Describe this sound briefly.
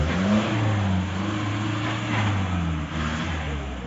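Off-road Mahindra jeep engines revving hard under load as they churn through deep mud.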